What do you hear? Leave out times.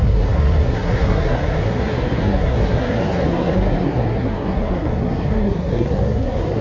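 Sea surf breaking and washing up a pebble beach in a steady rush, with wind buffeting the microphone.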